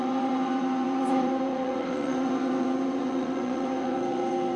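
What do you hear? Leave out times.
Woodshop machinery running idle, the jointer-planer with its dust collection switched on but no board yet going through: a steady hum made of several held tones.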